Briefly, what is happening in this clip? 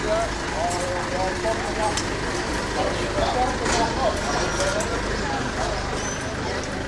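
A vehicle engine idling low and steady, with people talking in the background.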